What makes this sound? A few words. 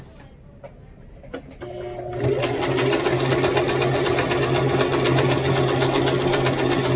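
sewing machine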